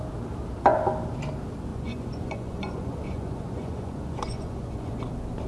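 Small metal clicks and light ticks as a throttle linkage rod and return spring are worked onto a Honda small engine's carburetor. The loudest is one sharp metallic clink with a short ring about a second in.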